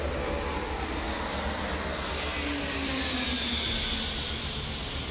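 Antonov An-225's six turbofan engines at take-off power as it climbs out low overhead: a steady rush of jet noise, with engine tones that slide down in pitch as it passes.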